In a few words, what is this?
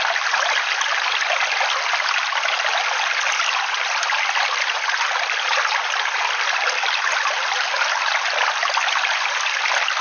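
stream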